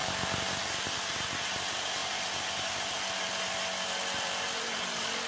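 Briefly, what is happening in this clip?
Handheld electric drill running under load as it drills, with a steady motor whine.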